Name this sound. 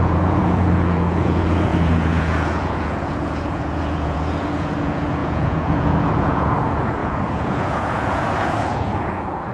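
road traffic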